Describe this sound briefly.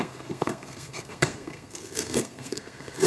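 Packing tape being picked at and peeled off a cardboard shipping box.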